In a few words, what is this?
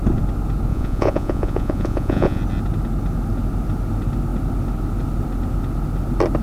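construction machinery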